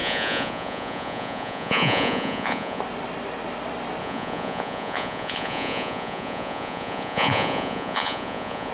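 Hand tool working the fasteners of an aluminum motorcycle floorboard: a few sharp metallic clicks, with two heavy breaths of effort, about two seconds in and about seven and a half seconds in.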